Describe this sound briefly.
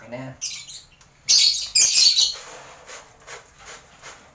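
A metal spoon stirring a powdered vitamin and dextrose mix in a plastic jar, clicking and scraping rapidly against its sides.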